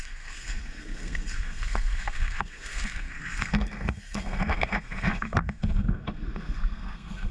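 Footsteps swishing and rustling through tall grass and brush, with many irregular crackles and brushes against the plants and a low steady rumble underneath.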